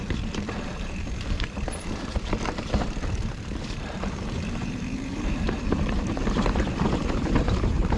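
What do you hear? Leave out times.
Mountain bike riding over rough singletrack: a steady rumble of tyres on dirt and roots, with frequent rattles and knocks from the bike.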